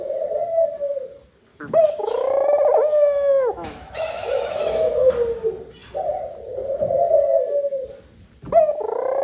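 Male ring-necked dove giving its nest call: a run of low, throaty coos with short pauses between them, calling the female to the nest.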